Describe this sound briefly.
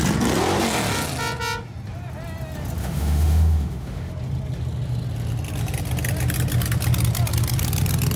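Engines of classic cars, hot rods and custom trucks cruising slowly past one after another, the rumble swelling and fading as each goes by.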